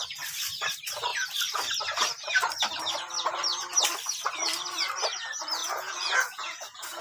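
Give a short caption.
A flock of chickens clucking and calling, many birds at once.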